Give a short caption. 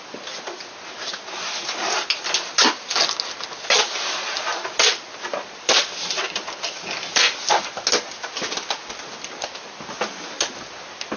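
Duct tape being pulled off the roll and torn.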